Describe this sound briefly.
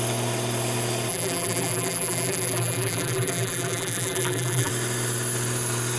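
International Harvester 955 tractor's diesel engine working under heavy load at steady revs, pulling a loaded trailer uphill.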